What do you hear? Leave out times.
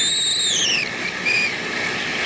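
Motorcycle riding at road speed, heard from an onboard camera: a steady rushing noise with a high whine that rises and falls over and over.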